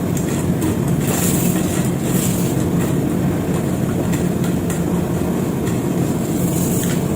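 Steady low background hum, with a few faint crisp rustles as crumbled fried onions are sprinkled by hand into a steel pot of chicken marinade.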